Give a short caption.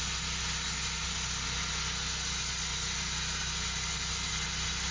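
A sawmill's 30-horsepower Kohler engine running steadily at idle, with no change in speed.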